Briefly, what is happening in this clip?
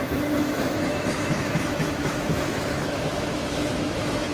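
Freight train's autorack cars rolling past at a grade crossing: a steady rumble and clatter of steel wheels on the rails, with a steady whine held over it.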